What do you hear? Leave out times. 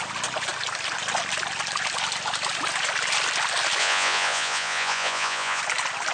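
Shallow pond water splashing and churning steadily as crowded snakehead fish thrash at the surface, a dense crackle of small splashes.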